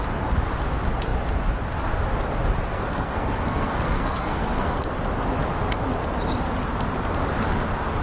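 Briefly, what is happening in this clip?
Steady outdoor rumble and hiss, with a few short high chirps of small birds at scattered moments.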